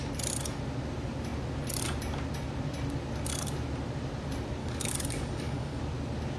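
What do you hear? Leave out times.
Ratchet wrench hand-turning a Toyota 2JZ's crankshaft.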